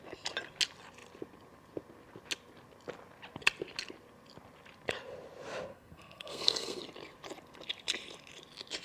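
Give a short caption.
A person chewing and biting spicy braised monkfish offal with rice, close to the microphone: wet mouth sounds and irregular small clicks of chewing.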